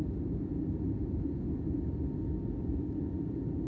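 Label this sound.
jet engine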